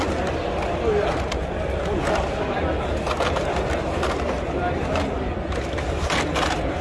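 Carded Hot Wheels blister packs clicking and rustling as a hand sorts through them in a plastic crate, over steady background chatter. A few sharp clacks stand out, the loudest a cluster near the end.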